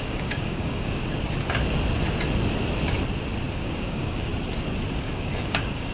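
Light clicks and taps of metal parts being handled by hand inside an Atlas 7B shaper's gear housing, a handful scattered over a faint steady hiss, the sharpest about five and a half seconds in.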